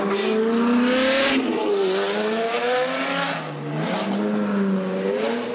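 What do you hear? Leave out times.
Supercar engine revving hard as it pulls away.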